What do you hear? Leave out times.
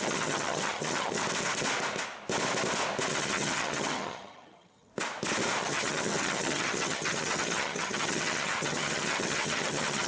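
Mascletà of firecracker chains and salutes going off in a rapid, dense barrage of bangs, merging into an unbroken rattle.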